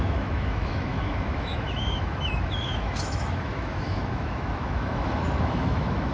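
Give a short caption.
Birds chirping in the trees.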